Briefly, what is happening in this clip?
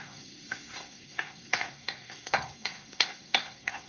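Minced garlic sizzling in hot cooking oil in a wok, sautéing, with repeated sharp clicks and taps of a spoon against the plate and pan as the garlic is pushed in and stirred.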